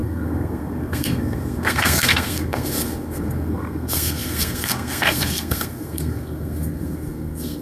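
Paper rustling in several short bursts, pages being handled and turned, the busiest stretches about one and a half seconds in and again around three and a half to four and a half seconds in.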